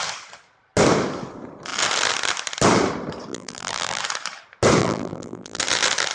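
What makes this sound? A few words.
fireworks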